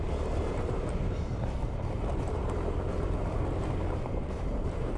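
Yamaha Mio Aerox scooter riding over a rough dirt track: the engine running under way, with the jolting rattle of the bike on the gravel and steady wind noise on the microphone.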